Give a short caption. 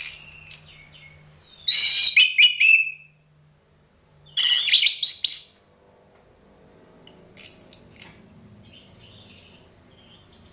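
Orange-headed thrush singing.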